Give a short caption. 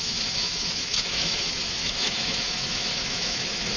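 Steady background hiss that slowly grows louder.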